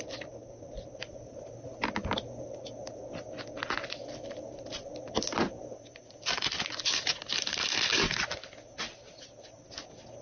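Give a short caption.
Hands working glossy slime, giving off scattered sticky clicks and crackles.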